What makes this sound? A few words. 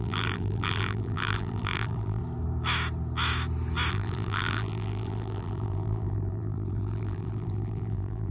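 crow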